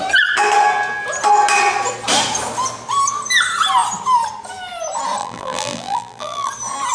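Seven-week-old puppies whining and yipping, many short high cries that slide down in pitch, overlapping one another, with a few clicks and knocks in the first two seconds.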